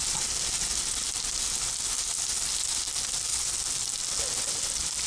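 Chicken breast pieces sizzling in a frying pan, fried in mayonnaise used in place of cooking oil: a steady crackling hiss with scattered small pops.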